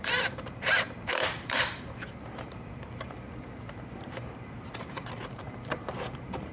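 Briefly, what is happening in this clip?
Small cordless screwdriver driving a Phillips screw into a motorcycle-fairing speaker adapter in short bursts.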